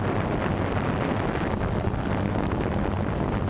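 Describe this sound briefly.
Quadcopter drone's motors and propellers humming steadily, heard close up from the onboard camera, with wind rushing on the microphone.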